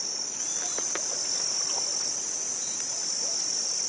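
Evening chorus of crickets and other insects: a continuous, steady high-pitched buzz, with a few faint bird chirps about a second in.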